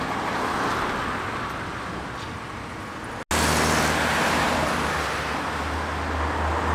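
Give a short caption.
Classic cars driving past one after another, each engine note getting louder as the car approaches and fading as it goes away, over general road traffic noise.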